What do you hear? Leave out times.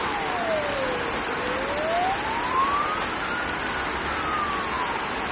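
Emergency vehicle siren in a slow wail.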